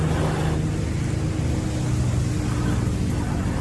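Axial SCX10 II scale RC crawler's electric motor and gear drivetrain whining steadily under load on a steep dirt climb, its pitch dropping a little about a second in.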